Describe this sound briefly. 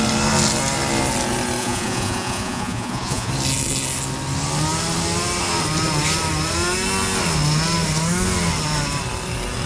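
Two-stroke gas string trimmer running at high throttle.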